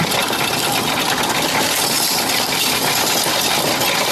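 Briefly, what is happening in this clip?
Coinstar coin-counting kiosk running as loose coins are fed into its tray: a dense, continuous clatter of coins rattling through the machine, growing slowly louder.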